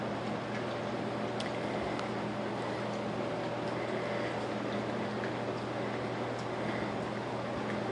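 Boxer puppies eating soaked kibble from metal pans: faint, wet chewing and lapping with a few light clicks, over a steady low room hum.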